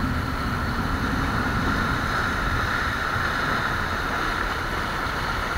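Steady rush of sea water surging and foaming over lava rocks.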